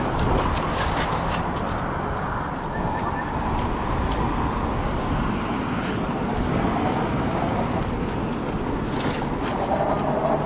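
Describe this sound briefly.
Wind buffeting the microphone and tyre noise from a Himiway electric bike riding along a paved road. Over the rumble runs the hub motor's whine, which rises and falls in pitch as the speed changes.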